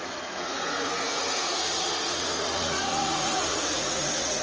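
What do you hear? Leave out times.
Speedway motorcycles racing around the track: several 500 cc single-cylinder methanol-burning engines revving, their pitch rising and falling as the riders throttle through the bends.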